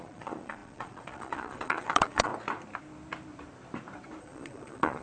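Steel hex key clicking and scraping against bolts in an aluminium manifold flange on a motorcycle cylinder head. Irregular metal clicks and taps, with two sharp clicks close together about two seconds in.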